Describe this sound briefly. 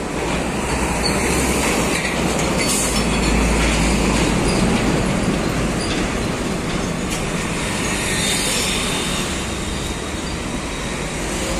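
Steady traffic of heavy diesel trucks, including container tractor units, and motorbikes driving past close by: engines and tyre noise blend into one continuous road rumble.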